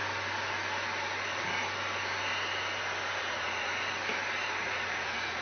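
Heat gun blowing steadily with a constant low hum as it is swept back and forth over EVA foam, heat-sealing the foam surface before gluing.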